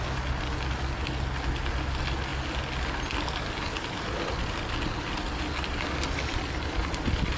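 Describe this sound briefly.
Bicycle riding: steady tyre noise with a light crackle and scattered small clicks and rattles, over a low wind rumble on the microphone.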